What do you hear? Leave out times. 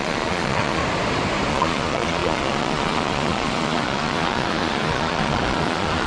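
Steady rush of flowing river water, an even noise that holds unchanged throughout.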